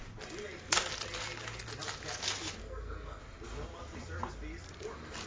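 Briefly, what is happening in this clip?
Trading-card pack wrappers (2019 Panini Rookies & Stars Football) being torn open and crinkled.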